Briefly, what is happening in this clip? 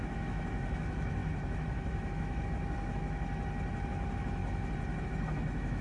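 Twin-engine Bell 230 helicopter in flight: its rotor and turboshaft engines run at a loud, steady level, a constant low rumble under a steady high whine.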